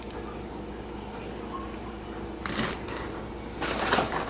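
A quick run of small high clicks right at the start, as the Trulinoya TS1200 baitcasting reel's handle is turned. Then a bag on the table is handled, with a short rustle a little past halfway and a longer crinkling rustle near the end.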